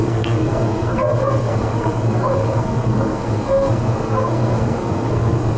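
A steady low hum, with short faint tones scattered through it.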